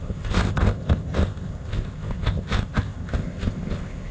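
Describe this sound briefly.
A bike ridden over concrete and asphalt paths: a steady rumble of tyres and wind on the microphone, with scattered clicks and rattles as it rolls over cracks and joints. It opens with a short rising whine.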